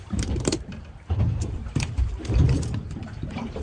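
Handling noise from a body-worn camera: the microphone rubbing and bumping against clothing as the wearer moves, giving irregular low thuds and scattered clicks.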